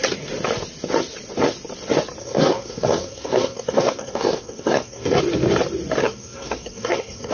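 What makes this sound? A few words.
palm fruit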